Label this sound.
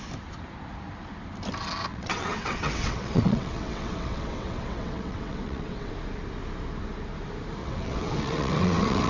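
car engine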